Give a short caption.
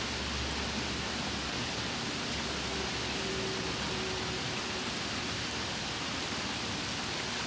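Steady rain falling on wet pavement and puddles: a continuous, even hiss.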